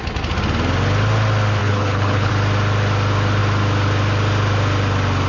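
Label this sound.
lawn mower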